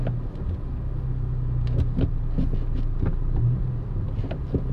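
Volkswagen MK6 GTI's 2.0-litre turbocharged four-cylinder idling steadily, heard from inside the cabin, with scattered clicks and clunks from the new Spulen short shifter being worked through the gate. The lever is being moved in search of reverse, which will not engage after the short-shifter install.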